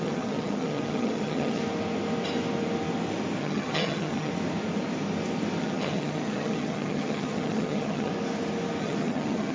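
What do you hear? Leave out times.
Steady hum of a buffet dining room's ventilation, with a few sharp clinks of crockery or utensils.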